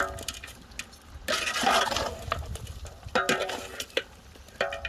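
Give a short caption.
A metal spatula stirring and scraping mutton with chilli powder on a hot tawa, in irregular strokes.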